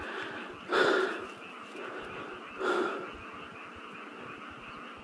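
Two short breathy huffs, about two seconds apart, over a faint steady background.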